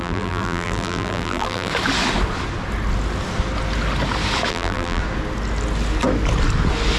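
Canoe paddle strokes in the water, a soft splash about every two and a half seconds, with a sharp knock near the end and low wind rumble on the microphone.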